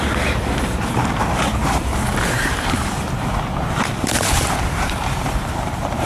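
Snow crunching as a person scoops and packs snow by hand and shifts his feet, with scattered short crunches and a louder cluster of sharp knocks about four seconds in.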